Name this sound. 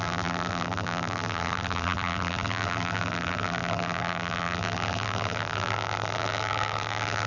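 tractor engine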